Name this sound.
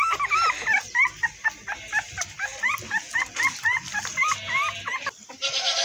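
puppy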